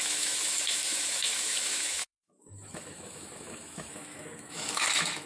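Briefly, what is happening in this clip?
Rice-flour chekkalu deep-frying in hot oil.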